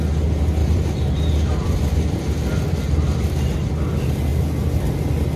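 Steady low drone of the ferry's diesel engines, running evenly without change.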